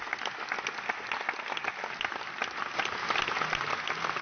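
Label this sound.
audience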